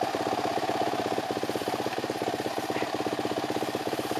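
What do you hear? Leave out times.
Dirt bike engine idling steadily, with an even, rapid firing beat.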